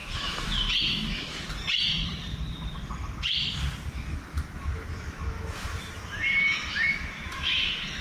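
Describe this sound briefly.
Spotted deer (chital) giving a strong alarm call.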